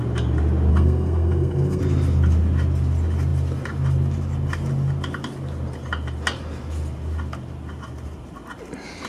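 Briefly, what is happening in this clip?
Light metallic clicks and ticks as the threaded adjusting end of an S&S Quickee adjustable pushrod is spun by hand in its tube against the held jam nut.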